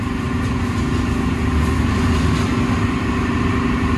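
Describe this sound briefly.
Machinery running steadily with a constant hum.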